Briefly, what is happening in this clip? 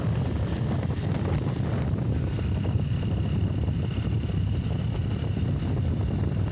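Motorcycle riding along.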